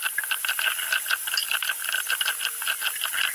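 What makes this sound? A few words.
breadboard wiring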